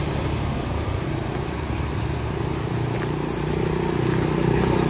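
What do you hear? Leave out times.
Small motorbikes passing on a narrow road.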